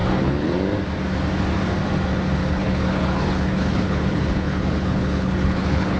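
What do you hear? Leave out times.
Suzuki GSX1300R Hayabusa inline-four engine revving up again and again as it accelerates out of tight turns and backs off between them, with other motorcycles running steadily underneath.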